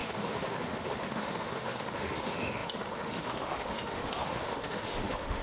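A pot of Jamaican steam fish and vegetables in sauce simmering on a gas burner: a steady rushing noise with bubbling.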